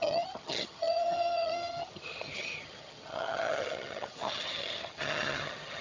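A boy's wordless voice through a shirt pulled over his mouth: a short rising hum, a sharp click, a held steady hum of about a second, then several breathy exhales.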